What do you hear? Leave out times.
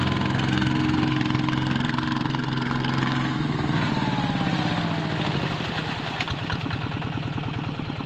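Two-wheel hand tractor's single-cylinder diesel engine running steadily under load as it drags a levelling board through paddy mud.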